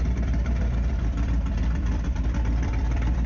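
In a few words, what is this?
car engine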